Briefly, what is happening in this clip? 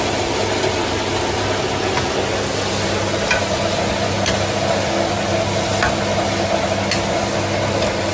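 Greens and shrimp sizzling in a nonstick wok as a wooden spatula stirs and turns them, with a few sharp clicks of the spatula against the pan.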